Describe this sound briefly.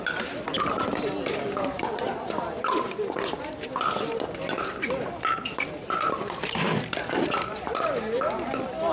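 Pickleball paddles hitting the hard plastic ball: many sharp pops scattered irregularly through the rallies, over people talking.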